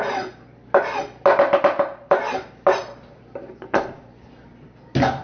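Wooden cutting board knocking and scraping against the rim of a stainless slow cooker as chopped tomato is pushed off it into the pot. The sound is a quick run of sharp clacks and knocks, with one more knock about three and a half seconds in.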